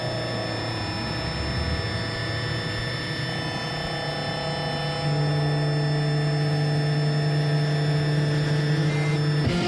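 A sustained wall of noise from a noise-rock recording, a steady drone of held tones over a hiss-like wash, with a louder low drone entering about five and a half seconds in. Near the end the full band crashes in with drums and distorted guitar.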